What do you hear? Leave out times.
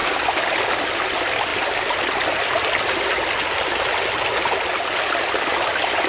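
Water of a shallow rocky stream running and splashing over stones: a steady, unbroken rush with little low rumble.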